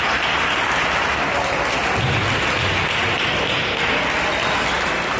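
Spectators applauding steadily, with a held tone starting near the end.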